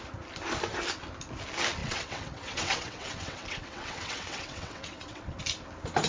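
Plastic courier mailer bag crinkling and rustling in irregular bursts as hands pull it open around the cardboard box inside.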